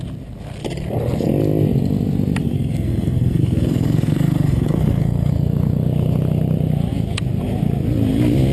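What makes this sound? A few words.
motorcycle engine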